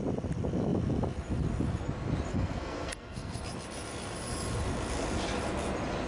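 Outdoor rumble of passing traffic. It is rough and uneven for about three seconds, then a sharp click, after which it is steadier and a little quieter.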